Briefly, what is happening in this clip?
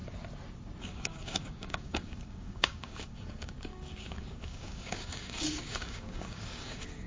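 Sheets of paper rustling and crackling as a stack of worksheets is handled and leafed through.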